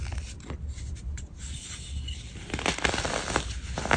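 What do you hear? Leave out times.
Dry, chalky white blocks being crushed and crumbled, giving irregular crisp crunches and gritty crumbling.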